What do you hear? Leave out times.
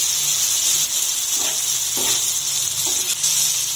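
Eggplant, onion and tomato frying in oil on a flat tawa griddle: a steady sizzle with occasional small crackles.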